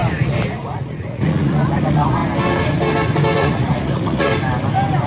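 Crowd voices and nearby motorbike traffic: an engine starts running steadily about a second in, louder than before, with horn-like tones over it.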